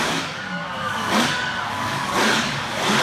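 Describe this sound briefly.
Monster truck engine revving hard and dropping back again and again.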